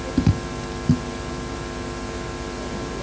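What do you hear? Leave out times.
Steady electrical hum from a public-address system.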